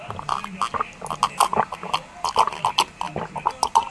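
A person gulping beer from a glass: an irregular run of short, wet swallowing sounds, several a second.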